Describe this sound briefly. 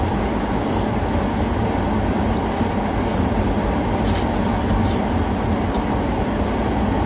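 Steady rumble of a moving vehicle, with a few faint clicks and rattles scattered through it.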